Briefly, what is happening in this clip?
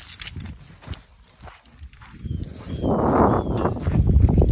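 Handling noise of tie-down gear, with rustling and light metallic clinks of the strap's chain and hooks.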